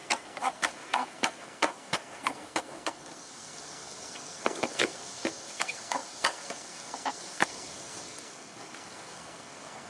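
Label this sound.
skateboard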